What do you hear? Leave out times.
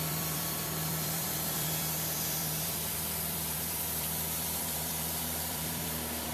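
TimberKing 2000 band sawmill running steadily, its blade cutting through a red elm log with a high hiss over the engine's steady drone.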